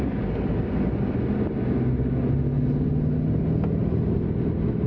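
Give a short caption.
Car driving on a mountain road, heard from inside: a steady rumble of road and engine noise.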